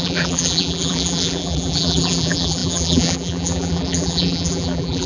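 Outdoor background noise with faint, scattered bird chirps.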